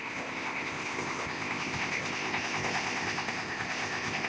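Single-cylinder diesel engine of a công nông farm truck running with a steady, rapid chugging, growing a little louder over the first couple of seconds and then holding steady.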